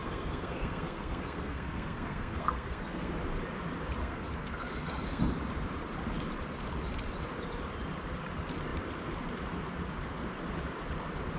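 Steady outdoor ambience: a continuous high chorus of insects over a low wash of noise, with a couple of faint knocks.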